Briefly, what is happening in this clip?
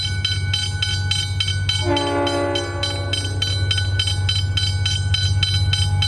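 A V/Line diesel passenger train approaching.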